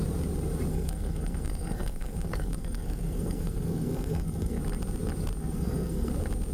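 Steady low rumble of engine and tyre noise inside a van's cabin while driving at road speed, with a few faint light ticks.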